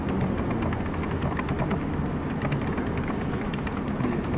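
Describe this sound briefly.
Meeting-room room tone: scattered light clicks and taps over a steady low hum.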